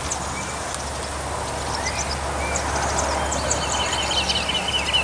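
Insects chirping faintly over a low steady hum, joined about two-thirds of the way in by a high, rapidly pulsing buzzing trill that keeps going.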